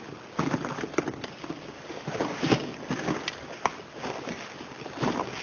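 Footsteps on the floor of a brick-lined railway tunnel, irregular steps with scuffs and clicks.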